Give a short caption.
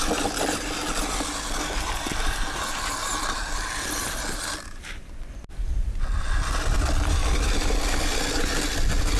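Homemade RC model jeep driving over a dirt path: its high-speed electric gear motors whirring and its wheels scraping and crunching over the dirt.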